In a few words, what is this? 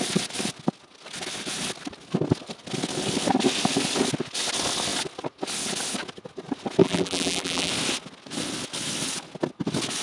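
spray can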